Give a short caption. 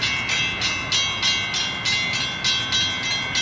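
Metra commuter train rumbling past a grade crossing.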